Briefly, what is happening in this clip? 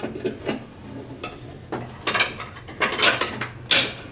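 A bungee cord being unhooked and pulled out of a riding mower's dash.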